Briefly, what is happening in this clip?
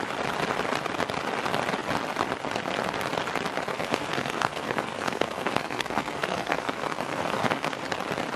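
Steady heavy rain falling on the tarp shelter over the tent and the surrounding plants, an even dense patter of drops with no break.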